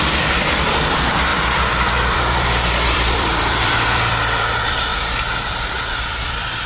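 Car driving past on a wet road, its tyres hissing over a low engine rumble. Loudest at the start, then fading steadily as it moves away.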